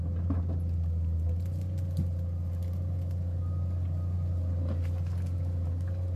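Komatsu PC210 excavator's diesel engine running steadily under load as it moves a log-sled land pontoon loaded with steel tower members through mud, with scattered knocks and creaks from the load.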